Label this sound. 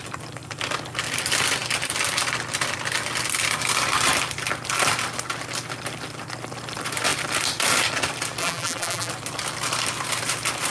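simmering sauce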